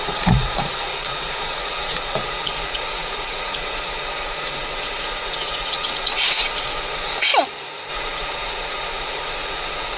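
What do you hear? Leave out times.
Steady workshop background hum broken by a few isolated clicks and knocks from handling the soldering iron, tools and the open metal chassis of a vintage receiver.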